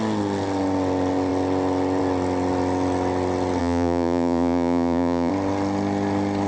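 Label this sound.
fire pump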